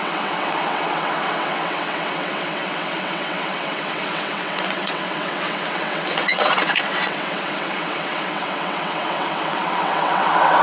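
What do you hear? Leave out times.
Pickup truck engine idling steadily, heard from inside the cab.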